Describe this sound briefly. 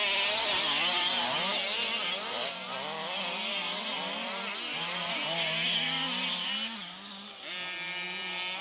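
Several 1/5-scale gas RC trucks' small two-stroke engines running loud, revving up and down constantly in overlapping, wavering pitches as they race.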